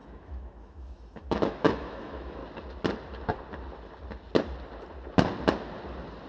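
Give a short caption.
Distant aerial fireworks display: aerial shells bursting one after another as sharp bangs, each with an echoing tail.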